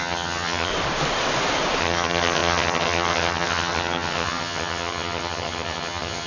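Ocean surf breaking on a beach, a steady rushing wash that fades out near the end.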